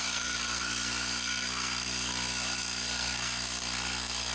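Hilti brushless cordless impact driver hammering steadily at full speed as it drives a lag screw into a wood stump through a socket on a hex adapter.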